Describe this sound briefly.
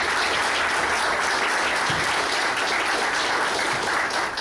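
A room of people applauding.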